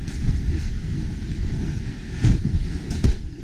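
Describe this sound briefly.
Wind buffeting the camera microphone, a steady low rumble.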